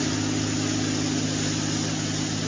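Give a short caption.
Inboard diesel engines of a 35-foot sportfishing boat running at cruising speed.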